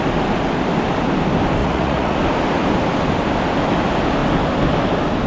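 Steady rush of ocean surf breaking along the outer reef, mixed with a low rumble of wind on the microphone.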